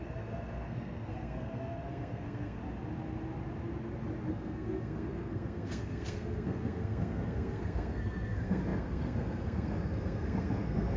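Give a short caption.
Cabin noise of a Yokohama Municipal Subway 3000N series car pulling away and gathering speed.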